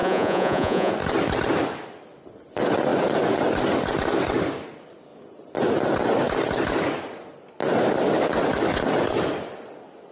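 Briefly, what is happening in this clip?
A ground firework fountain set off very close, shooting in a series of loud rushing bursts of sparks.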